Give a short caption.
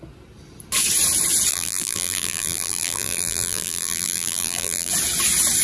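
Kitchen tap running hard into a stainless steel sink while hands rub and rinse pig large intestines under the stream, washing off the starch-and-oil coating used to draw out the slime.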